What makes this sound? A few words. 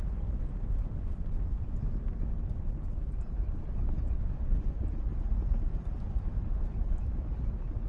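car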